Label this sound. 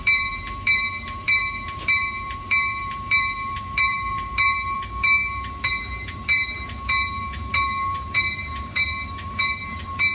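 crossing bell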